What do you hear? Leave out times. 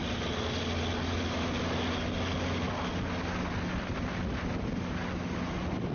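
Steady drone of vehicle engines pulling uphill, with road and tyre noise and wind on the microphone.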